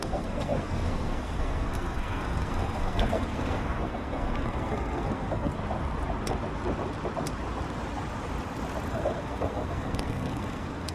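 Wind rumbling on the microphone of a camera riding along on a moving bicycle, with tyre and road noise and a few sharp clicks. It eases a little in the second half.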